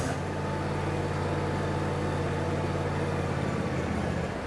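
2006 John Deere X320 riding mower's engine running steadily just after starting, its note wavering and beginning to fade near the end as it starts to die. The mower won't stay running, which the owner puts down to an electrical fault.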